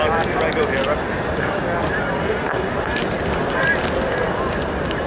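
Cricket stadium crowd ambience: a steady murmur of many voices with wavering shouts or calls early on, and scattered claps.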